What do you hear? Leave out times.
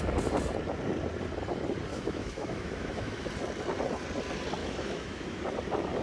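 Wind rushing over the microphone with the steady noise of city street traffic, heard from a moving motorbike.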